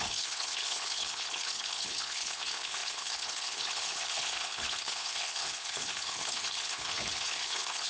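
Chicken wings sizzling in a nonstick frying pan, with a few light taps of tongs as the wings are turned over. The sugar sprinkled on them is melting into caramel in the hot oil.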